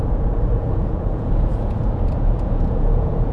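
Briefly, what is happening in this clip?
Steady low drone inside the cabin of a 2013 Porsche Cayenne 3.0 V6 diesel cruising at about 60 mph on the motorway: engine hum mixed with tyre and road noise, unbroken throughout.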